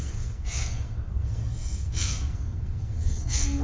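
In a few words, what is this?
child breathing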